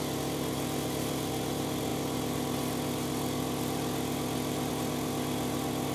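Power sander motor running steadily with an even hum while body filler on a steel panel is sanded. It cuts off abruptly near the end.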